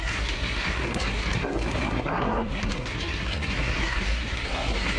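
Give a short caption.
Wind buffeting the action camera's microphone over the crunch and rattle of a mountain bike's knobby tyres rolling across loose rocky desert trail.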